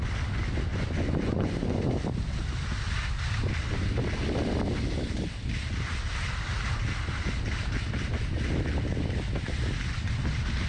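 Wind noise rumbling steadily on the microphone of a skier's camera during a downhill run, with skis hissing and scraping over chopped-up, packed snow in swells that come and go every second or two.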